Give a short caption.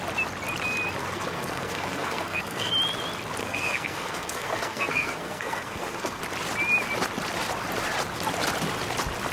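Outdoor ambience.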